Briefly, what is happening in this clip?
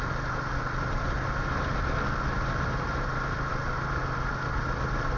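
Cruiser motorcycle engine running steadily at road speed, with wind rushing over the chest-mounted microphone.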